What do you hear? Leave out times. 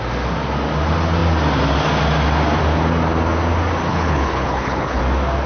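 Street traffic with cars passing.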